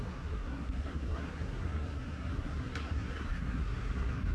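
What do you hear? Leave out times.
Road traffic noise.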